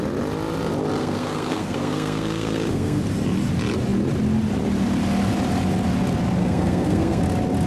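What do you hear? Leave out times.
Off-road vehicle engines revving, the pitch climbing and dropping again and again as the throttle is worked.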